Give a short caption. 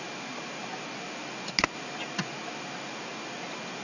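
Computer mouse button clicking.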